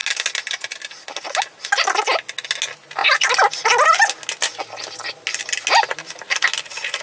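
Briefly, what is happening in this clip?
Screwdriver backing screws out of the plastic case of a Philips D6280 cassette recorder, with the case being handled.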